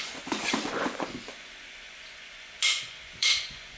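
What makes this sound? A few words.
clicks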